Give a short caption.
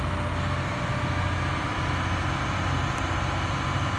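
Boat straddle carrier's engine running under load as it drives.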